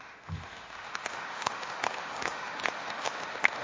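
Audience applauding, many hands clapping. It swells up within the first half second and then holds steady.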